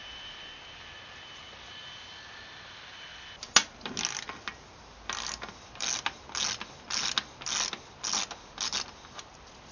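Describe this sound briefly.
A threaded bottom bracket being unscrewed from a steel bike frame with a ratcheting tool.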